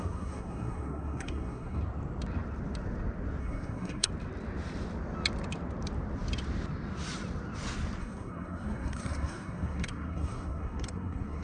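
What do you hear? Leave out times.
Small clicks and rustles of fishing tackle being handled as a two-hook flapper rig is baited with squid strip, over a steady low rumble of wind and water.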